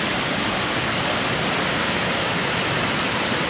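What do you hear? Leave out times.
Waterfall rushing steadily, an even roar of falling water.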